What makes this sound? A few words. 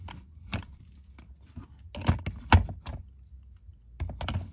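holster mount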